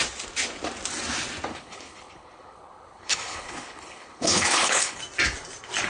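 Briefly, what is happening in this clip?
Footsteps and scattered knocks, clatter and rustles of things being handled and moved about.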